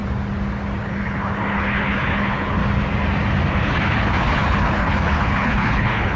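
Wind gusting through a birch tree, its leaves rustling in a hiss that builds over a few seconds and dies back near the end.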